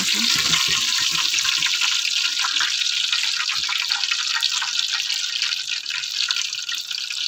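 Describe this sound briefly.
Spring rolls deep-frying in hot oil: a steady sizzle with fine crackling that thins out as they are lifted from the oil in a wire strainer.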